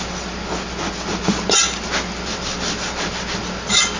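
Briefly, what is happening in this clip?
A cleaver sawing through a soft loaf of white sandwich bread and trimming the slices, a soft rasping rub punctuated by a few sharp knocks of the blade on a plastic cutting board. A steady low hum runs underneath.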